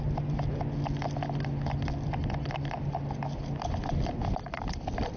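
A trotting dog's footfalls heard through a camera strapped to its back: a quick, even run of thumps and clicks from the paws and the jolting mount, with harder, louder hits in the last couple of seconds.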